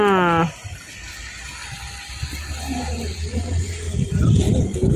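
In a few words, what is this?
skateboard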